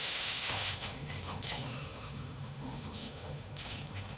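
Clear plastic meat tray and wrap rustling briefly at the start, then a few faint light taps and clicks.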